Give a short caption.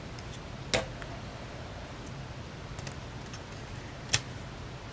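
Scattered sharp clicks and taps of a partly disassembled compact camera's plastic and metal body being handled and turned, four louder ones among several faint ones, over a low steady hum.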